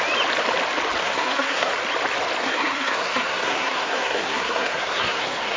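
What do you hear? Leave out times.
Spring-fed stream rushing and splashing over rocks in a small cascade, a steady water noise.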